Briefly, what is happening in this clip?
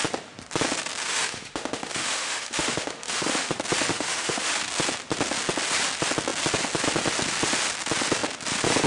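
Fireworks barrage: aerial shells bursting overhead into glittering crackle stars, a dense, unbroken rattle of pops and bangs.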